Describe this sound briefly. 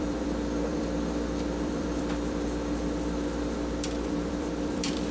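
Steady steady hum from an appliance or electrical equipment, one held tone over a low drone, with a few faint clicks scattered through it.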